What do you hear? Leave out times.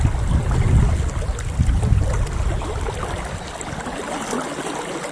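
Fast-flowing water of a river in spate, rushing and lapping close by.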